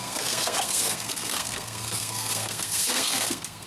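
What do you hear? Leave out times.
Canon photocopier being smashed and pulled apart.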